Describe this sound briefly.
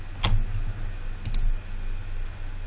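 About half a dozen separate sharp clicks from a computer mouse and keyboard as the modelling software is worked, over a low steady hum.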